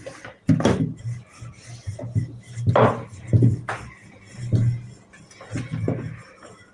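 Rolling pin rolling out chapati dough on a board: a series of rubbing strokes with a few sharper knocks.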